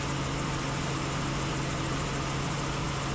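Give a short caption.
Helicopter in flight: a loud, steady drone of rotor and engine with a strong low hum that holds unchanged throughout.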